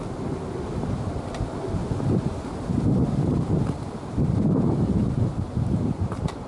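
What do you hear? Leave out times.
Wind buffeting the microphone in uneven gusts, with a few faint sharp ticks.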